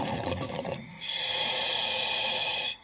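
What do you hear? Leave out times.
Underwater diver breathing through a regulator, about two and a half breath cycles: a loud hiss of air with each breath alternates with a lower, rougher bubbling rush, with short quiet gaps between.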